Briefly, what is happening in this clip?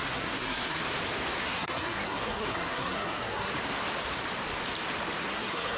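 Whitewater churning in a river hole at high water, a loud steady rush of turbulent water.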